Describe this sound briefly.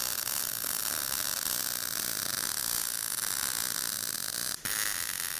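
MIG (GMAW) welding arc burning steadily on a vertical-up weave pass along a T-joint.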